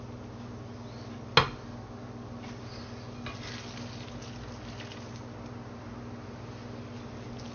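A fork works ground raw meat into a plastic container, with soft wet scraping and one sharp knock against the container about one and a half seconds in, over a steady low hum.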